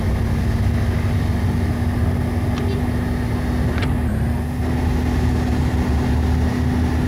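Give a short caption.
A vehicle engine running steadily, a low, even drone.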